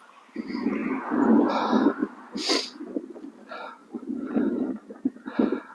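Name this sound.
footsteps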